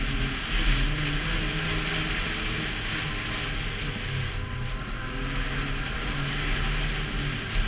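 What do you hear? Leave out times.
Snowmobile engine running under way.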